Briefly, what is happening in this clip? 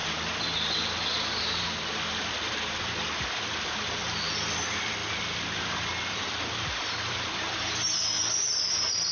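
Steady trickle of running water.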